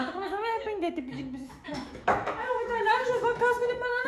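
A woman's voice, laughing and exclaiming without clear words, with a short knock about two seconds in.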